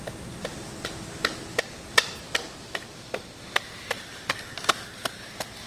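Skateboard riding along a stone ledge: a low rolling rumble of the wheels, with sharp clicks at an even pace of about two or three a second.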